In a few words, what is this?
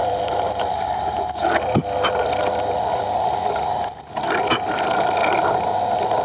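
drill press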